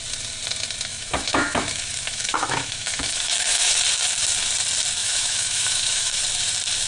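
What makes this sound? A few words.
frying food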